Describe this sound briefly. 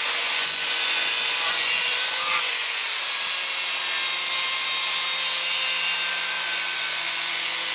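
Angle grinder fitted with a Graff Speedcutter wood-cutting blade running at full speed and cutting through wooden boards: a steady high whine mixed with the rasp of the blade in the wood.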